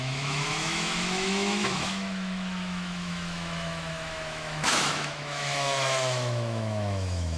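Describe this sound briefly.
Toyota Vios NCP150's four-cylinder engine heard through a Kakimoto GT Box Hyper Rev aftermarket exhaust as the car drives past several times. The exhaust note climbs in pitch, holds steady.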